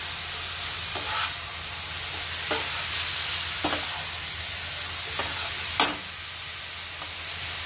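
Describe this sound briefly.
Fried vermicelli sizzling in ghee with sugar and a splash of milk in a nonstick pan as the sugar melts on a low flame.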